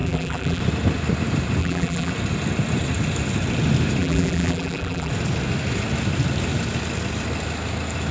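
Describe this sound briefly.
Motor boat's engine running steadily.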